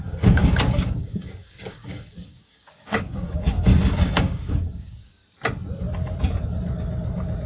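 Steyr-Puch air-cooled flat-twin engine of an Invacar Model 70 being cranked three times without catching, the third attempt longest: a reluctant cold start in sub-freezing weather, which the owner puts down partly to thick 30-grade oil.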